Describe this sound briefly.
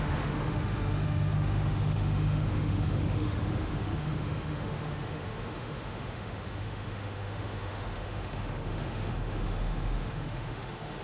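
Automatic car wash heard from inside the car: water spray and foam drumming on the windshield and roof over a steady low hum.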